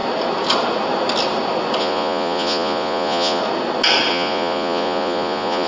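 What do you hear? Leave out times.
Metal hand tools clicking and clinking on steel bolts as a concrete pump's piston cup is being tightened down. Scattered light clicks.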